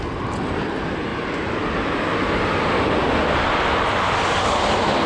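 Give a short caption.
Car passing on a wet road.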